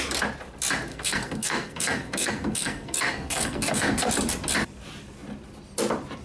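Ratcheting 10 mm wrench clicking in quick, even strokes, about three clicks a second, as a bolt is backed out; the clicking stops about four and a half seconds in, with one more click near the end.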